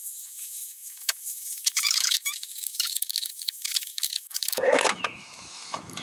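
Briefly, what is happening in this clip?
Light plastic clicks, creaks and rattles as the painted cap of a Ford Fiesta ST wing mirror is prised off its clips.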